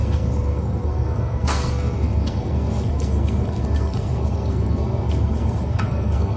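A long butcher's knife slicing raw beef on a plastic cutting board, with a few sharp clicks, the sharpest about a second in, over a steady low hum.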